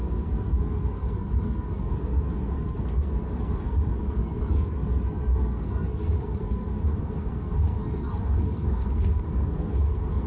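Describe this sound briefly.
Cabin noise of a Boeing 737 MAX 8 taxiing, heard from a seat beside the wing.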